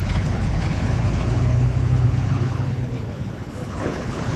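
A lorry's diesel engine running as it drives, heard from inside the cab as a low, steady rumble. It swells about two seconds in and eases off a little after three.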